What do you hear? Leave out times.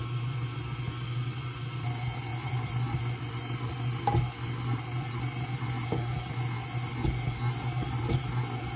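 Electric stand mixer running steadily, its flat beater working flour into pizza dough in a stainless steel bowl: a steady motor hum with a few knocks from the beater and dough.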